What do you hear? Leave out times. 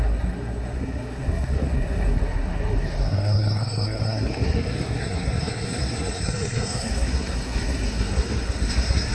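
Motor vehicle noise: a steady low rumble of engine and road with swells in loudness, and a few faint whines over it.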